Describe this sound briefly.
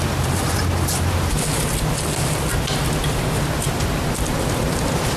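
Irregular light clicks, crackles and a few sharper snaps of dry sticks and bark being handled or stepped on, with no steady rhythm.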